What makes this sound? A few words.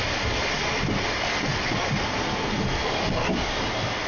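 loudspeaker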